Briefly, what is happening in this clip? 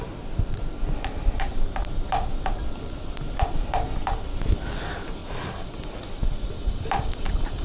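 Thick ricotta batter being stirred and whisked by hand in a glass bowl: irregular clicks and taps of the utensil against the glass.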